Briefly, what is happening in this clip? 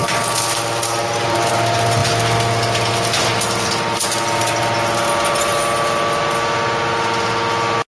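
Hydraulic mattress spring baler running with a steady hum while its ram crushes steel mattress springs, the coils cracking and rattling densely.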